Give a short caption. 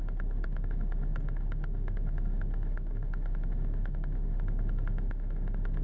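Truck diesel engine idling steadily, a low even hum with a fast regular pulse, heard from inside the cab.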